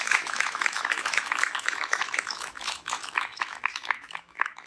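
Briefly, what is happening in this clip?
Audience applauding after a speech.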